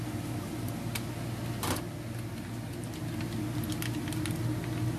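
Kitchen scissors snipping through a plastic packet with one sharp snap, then the light crinkle and clicks of the plastic bag being handled and squeezed. A steady low hum runs underneath.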